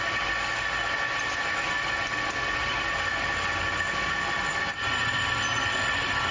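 Metal lathe running with its chuck spinning as a turning tool cuts a metal shaft: a steady whine of several held tones over a machine hum. It cuts off abruptly just before the end.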